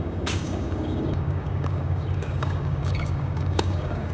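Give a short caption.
Tennis rally on a hard court: a few sharp pops of racquets striking the ball and the ball bouncing.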